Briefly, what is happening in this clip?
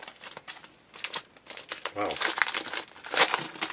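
Foil wrapper of a Bowman jumbo baseball card pack being crinkled and torn open by hand.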